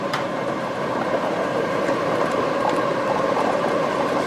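Air-blown lottery draw machine running, its blowers churning the numbered balls so they clatter and click against the clear chambers. The noise eases off near the end.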